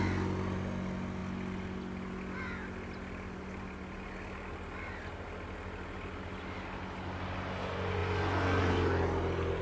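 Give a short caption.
Tractor engine running steadily while ploughing.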